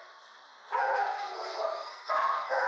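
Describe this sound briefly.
A dog barking: about nine loud barks and short bark bouts, starting suddenly and spaced irregularly, with quieter gaps between them.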